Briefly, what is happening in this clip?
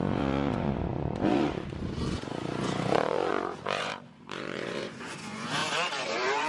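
Dirt bike engines revving, the pitch climbing and falling again and again as the bikes accelerate and shift.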